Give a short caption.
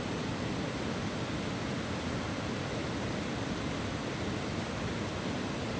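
Waterfall rushing in a dense, steady roar of water.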